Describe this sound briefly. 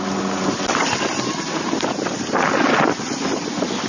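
Wind buffeting the microphone while walking outdoors.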